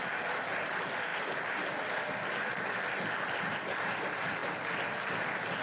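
Members of parliament applauding: dense, steady clapping.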